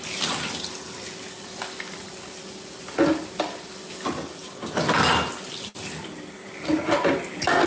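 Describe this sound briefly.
A kitchen sink being cleaned out.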